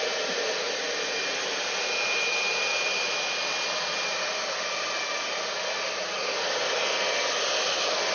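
Handheld hair dryer running steadily while blow-drying hair: a loud, even rush of air with a thin high whine in it.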